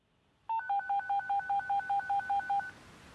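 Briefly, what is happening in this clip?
Telephone keypad (DTMF) dialing tones.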